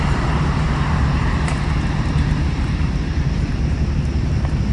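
Steady low rumble of distant engine noise, with a faint hum and no distinct single event.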